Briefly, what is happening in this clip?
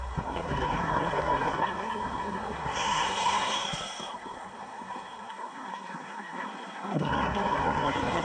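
Scuba diver breathing through a regulator underwater.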